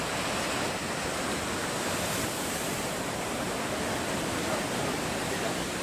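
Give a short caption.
Heavy ocean surf breaking and churning at a harbour entrance: a loud, steady rush of water.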